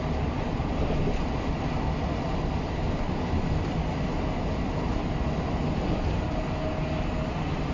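Car driving along a highway at speed: a steady low rumble of tyres and engine.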